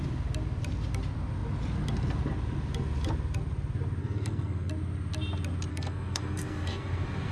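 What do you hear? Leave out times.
A motor vehicle engine running with a steady low rumble, with scattered light metallic clicks and taps from tools and brake parts being handled.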